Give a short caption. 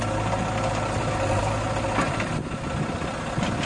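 Diesel engines of a JCB backhoe loader and a Swaraj 744 FE three-cylinder tractor idling with a steady hum.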